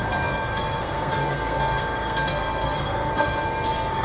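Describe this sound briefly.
Level-crossing warning bell of an AŽD 71 signal, a classic mechanical bell, ringing on with rapid, even strokes to warn that the crossing is closed for an approaching train.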